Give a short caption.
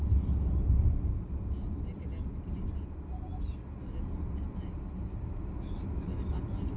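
Road noise of a car driving at highway speed, heard from inside.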